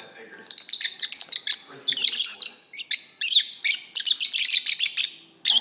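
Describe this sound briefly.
A pair of rosy-faced (peach-faced) lovebirds singing and chattering.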